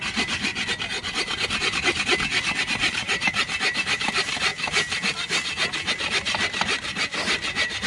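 Hand saw cutting through a dry, weathered dead branch with fast, steady back-and-forth strokes.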